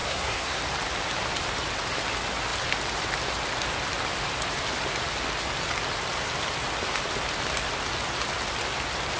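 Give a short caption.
Steady rain falling, an even hiss with faint scattered drop ticks and no thunder.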